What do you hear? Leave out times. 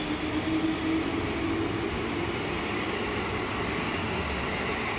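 Electric commuter train pulling away from a station platform: a steady rumble of wheels on rails.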